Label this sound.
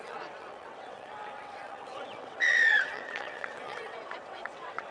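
whistle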